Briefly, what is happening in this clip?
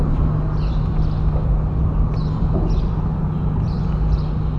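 Steady low hum and wind rumbling on the microphone.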